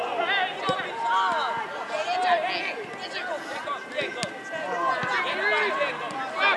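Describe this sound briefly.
Several voices of football players and spectators shouting and calling at once, overlapping throughout, with a few short sharp knocks among them.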